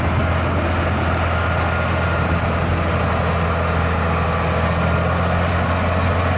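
Scania heavy truck's diesel engine running steadily with a deep, even hum as it pulls a loaded double-trailer road train.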